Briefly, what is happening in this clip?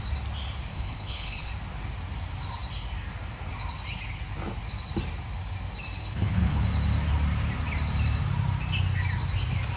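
Insects trilling steadily in the waterside vegetation, with a few scattered bird chirps.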